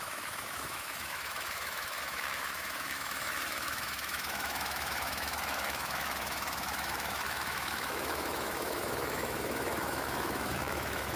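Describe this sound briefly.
AS350-type single-engine turbine helicopter running on the ground with its main rotor turning: a steady low rotor beat under a thin high turbine whine.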